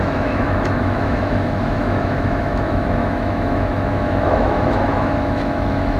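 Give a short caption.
Steady drone of running machinery, an engine or motor, with two steady tones over a low hum.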